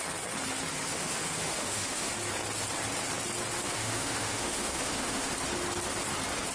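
Steady rain-like hiss that fades in right at the start and slowly grows louder, with faint low tones now and then underneath.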